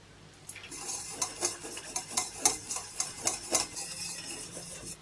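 A utensil stirring in a mixing bowl, scraping and clinking against its sides about three or four times a second. It starts about half a second in and stops near the end.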